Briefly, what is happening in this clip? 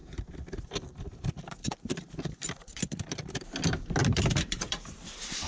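Hand-work on a car's interior: irregular clicks, knocks and rattles of a ratchet and plastic trim being handled around a seat-belt anchor.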